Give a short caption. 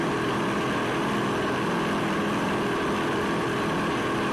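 Simulated V8 engine sound from an ESS-One sound unit played through a speaker on an electric 1/10 scale RC jeep, its pitch rising and falling with the throttle, over a steady high whine.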